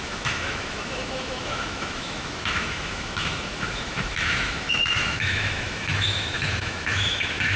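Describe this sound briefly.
Basketball game on an indoor court: the ball thudding on the gym floor and sneakers squeaking in short high chirps as players run, with scattered knocks echoing in the hall.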